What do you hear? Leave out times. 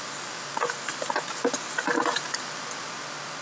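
Two sealed cardboard hockey-card boxes being handled and turned around on a table: scattered light taps and clicks of cardboard, irregular and quiet.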